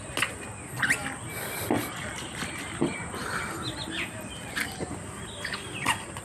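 A handful of short, sharp slaps and splashes, spaced a second or more apart, as a toddler's hands and sandaled feet hit a shallow rain puddle on pavement, the strongest about one and a half seconds in and near the end. Faint bird chirps sound in the background.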